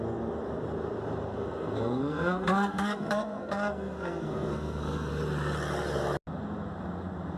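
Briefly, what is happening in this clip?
Road traffic, with heavy trucks and cars passing, in several short clips that each cut off abruptly.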